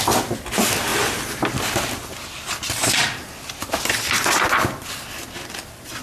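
Paper pages of a printed booklet being handled and turned: several crisp rustles and flicks, the sharpest about two and a half seconds in and a quick cluster a second later, then only faint handling.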